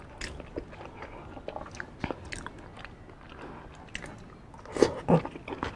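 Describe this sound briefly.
Close-miked biting and chewing of fried Filipino street food, including orange-battered kwek-kwek, with irregular sharp crunches.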